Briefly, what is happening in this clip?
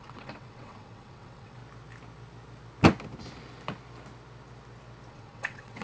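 Homemade glue slime being stretched and dropped onto a tabletop by hand.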